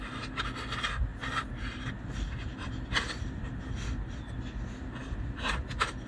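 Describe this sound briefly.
Small plastic colour caps of a Farnsworth D-15 test slid across a wooden tabletop and nudged into a row: soft scattered scrapes and light clicks over a low steady hum.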